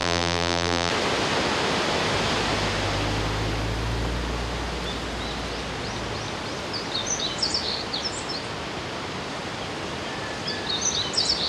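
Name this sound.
bird, waterfall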